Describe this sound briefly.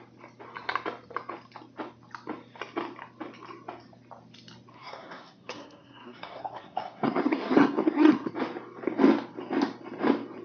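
Close-miked chewing of a soft, moist cookie, with many small wet mouth clicks.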